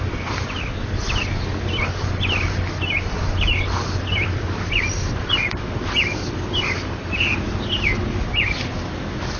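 A bird repeating a short, falling chirp about twice a second for several seconds, over a low steady hum. A few footsteps crunch on gravel near the end.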